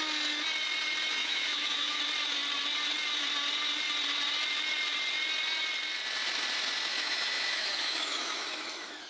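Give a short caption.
Electric grinder mounted on a lathe's tool post, running with a steady high whine whose pitch wavers as the wheel grinds a cutter spinning in the chuck.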